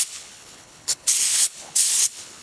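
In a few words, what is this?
compressed air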